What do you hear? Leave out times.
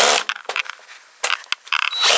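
Cordless drill spinning a drum drain auger (drain snake), run on the trigger in bursts.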